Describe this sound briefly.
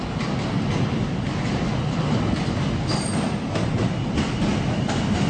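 R160A-2 subway train arriving at the platform: its wheels clatter over the rail joints and squeal briefly, getting louder as the cars draw up alongside.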